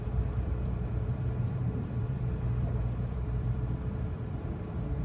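Room tone: a steady low hum with an even hiss, with no distinct event.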